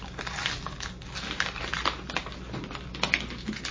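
Crinkling of a small individually wrapped wafer's wrapper being handled and torn open, in many short irregular crackles.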